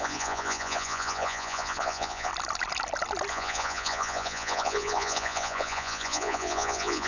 R. do Bairro dos Freixos, Boidobra, Portugal - Caminhada PreAmp
Parque Multiusos Duppigheim - Tascam DR-05 - PreAmp - Projeto Abraça a Escola